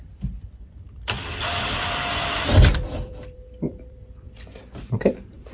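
Cordless drill running for about a second and a half as it bores a mounting hole in the wall, ending in a sharp loud knock; a few light clicks follow.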